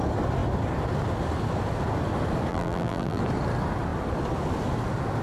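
Steady rushing and rumbling of a moving motorbike in heavy scooter traffic, heard through the bike's forward motion: wind and engine noise with the surrounding traffic, even throughout.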